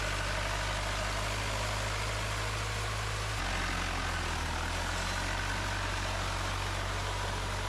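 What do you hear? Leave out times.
Tractor engine running steadily under load while ploughing a rice paddy.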